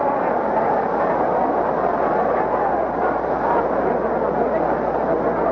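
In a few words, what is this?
crowd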